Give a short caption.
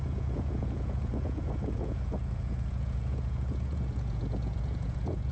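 Motorcycle engines running at low speed, a loud steady low drone.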